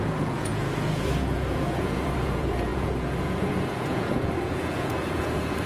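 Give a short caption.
Steady road rumble and hiss of riding on an open golf cart through city traffic.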